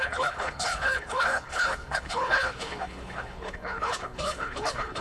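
Canada geese honking, many loud calls following each other quickly and overlapping, as from several birds at once.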